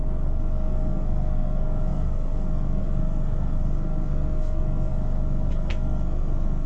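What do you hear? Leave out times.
Infrared BGA rework station running while it heats a circuit board.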